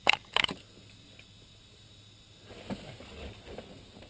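Two sharp clicks in quick succession near the start, then faint handling noises in a quiet light-aircraft cockpit with the engine not yet running.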